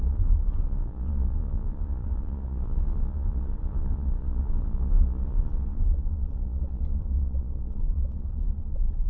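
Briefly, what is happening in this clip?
Road noise inside a moving car: a steady low rumble of engine and tyres.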